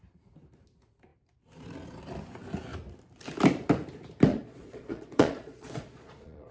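Cardboard packaging being handled as a small box is opened: a crinkling rustle that starts a little under one and a half seconds in, with several sharp snaps and knocks of the box and its flaps.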